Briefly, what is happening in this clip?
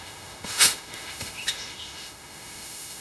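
A long-handled shovel digging in dry garden soil.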